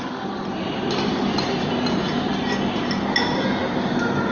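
A metal spoon tapping and scraping against a glass jar and a bowl while thick yogurt is scooped in, giving a string of faint light clinks with one sharper clink about three and a half seconds in.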